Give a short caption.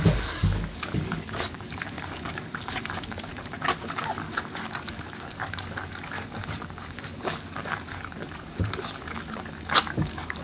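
German Shepherd puppies eating kibble from a stainless-steel pan: many small, irregular wet smacks and clicks of mouths and food.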